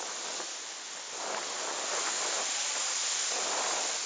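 Breaking surf washing in over the shallows, a loud rush of water and foam that swells about one and a half seconds in and stays strong.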